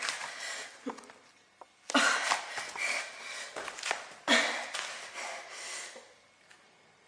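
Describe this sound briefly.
A woman breathing hard from exertion.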